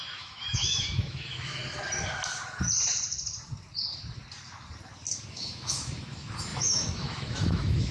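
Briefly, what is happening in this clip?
A string of short, high-pitched chirping calls, one after another.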